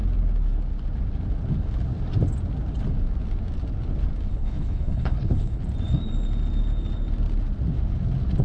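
A car moving slowly in town traffic, heard from inside the cabin: a steady low rumble of engine and tyres. About five and a half seconds in, a thin high tone lasts for about a second.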